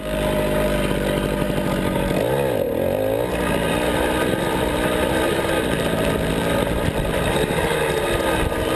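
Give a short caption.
Small 49cc two-stroke engine of a Suzuki minicross heard close up while ridden, revving up and dropping back over and over as the throttle is worked.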